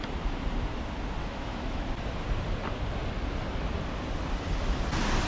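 Steady rushing roar of a waterfall, which turns brighter and louder for about the last second.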